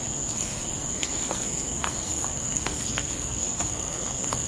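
Steady high-pitched insect trill, like crickets, with scattered faint ticks.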